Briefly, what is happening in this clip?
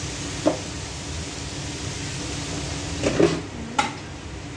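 Steady whir of a kitchen range hood fan over the stove, with a few short clinks and knocks of metal cookware as a wok lid and pans are handled.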